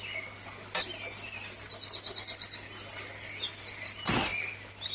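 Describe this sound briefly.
A small songbird chirping.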